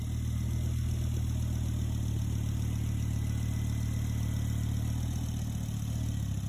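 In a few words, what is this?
car engine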